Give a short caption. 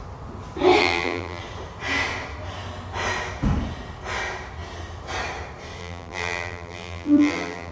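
A person breathing hard and fast, recovering from a workout.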